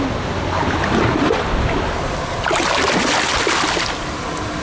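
Water splashing in one short burst about three seconds in, over a steady low outdoor background.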